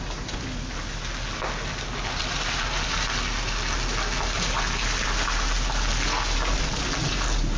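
Rain: a loud, steady hiss with many small scattered crackles.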